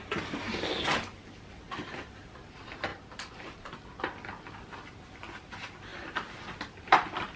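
Rustling, tapping and clicking of a small cardboard gift box being picked out and handled, with one sharper knock a little after six and a half seconds in.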